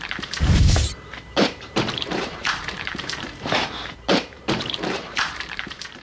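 A run of irregular sharp knocks and clicks, with one heavy thump about half a second in, growing sparser and cutting off suddenly near the end.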